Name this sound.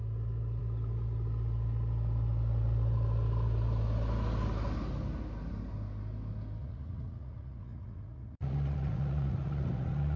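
backhoe loader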